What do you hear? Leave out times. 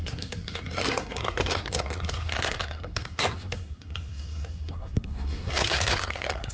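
Plastic bag of a cooked chicken crinkling and rustling as hands rummage in it, in many short irregular crackles.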